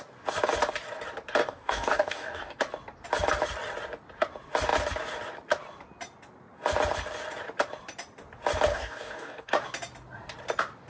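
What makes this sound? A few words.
outboard motor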